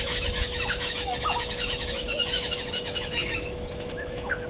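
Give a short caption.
Wild birds calling in the bush.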